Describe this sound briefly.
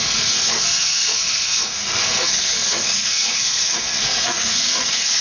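Steam locomotive hissing steam.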